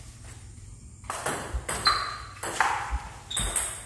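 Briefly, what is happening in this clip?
Table tennis rally: a celluloid-type ball clicking off paddles and bouncing on the table in quick sharp strikes, in two runs of play with a short pause between them.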